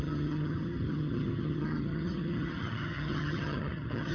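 Car engine running at speed with road noise, its steady note fading out about three seconds in.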